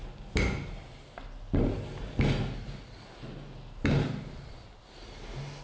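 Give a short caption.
Wooden rolling pin rolling out shortcrust pastry on a stainless-steel worktop.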